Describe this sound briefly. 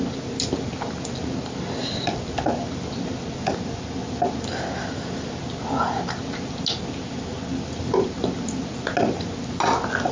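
Close-miked chewing and small mouth clicks.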